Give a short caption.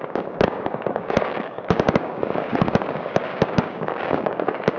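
Fireworks going off all around: a dense, continuous run of bangs and crackling from many rockets and firecrackers, near and distant.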